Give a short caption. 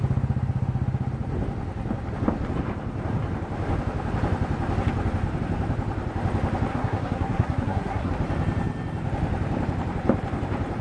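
Motorcycle engine running steadily at low revs, a dense low thumping pulse with a steady hum over it. A couple of short knocks cut in.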